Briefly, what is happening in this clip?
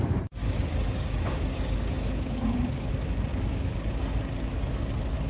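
City street noise: a steady low rumble of traffic, with a heavy vehicle such as a truck or bus passing.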